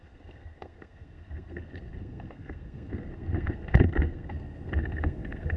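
Mountain bike rolling over a rocky dirt singletrack, heard from a camera on the bike: tyre and trail noise with rattles and clicks from the bike, fading in and growing louder, with one sharp knock about three and a half seconds in.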